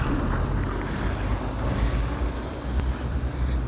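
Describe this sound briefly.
SUV driving slowly past on a snow-covered road: a steady low rumble of engine and tyres on packed snow.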